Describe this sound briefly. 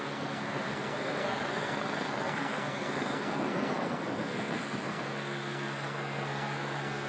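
Helicopter running on the ground.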